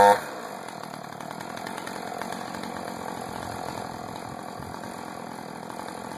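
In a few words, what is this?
chainsaw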